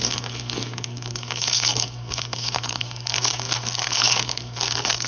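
Foil wrapper of a trading card pack being torn and crinkled open by gloved hands, in irregular crackling bursts. A steady low hum runs underneath.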